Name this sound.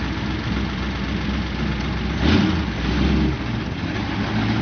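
car engine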